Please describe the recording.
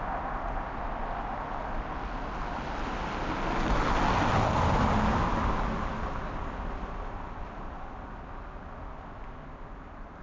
BG SaSc Car Passes Cobble Street Road Medium Speed Berlin
Car Passes Cobble Street Road Medium Speed Berlin
Berlin, Car, Cobble, Medium, Passes, Road, Speed, Street